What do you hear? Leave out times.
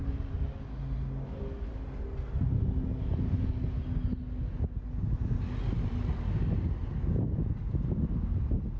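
Street ambience.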